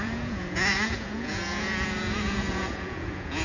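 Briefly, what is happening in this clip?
65cc two-stroke youth motocross bikes revving up and down as they ride a dirt track.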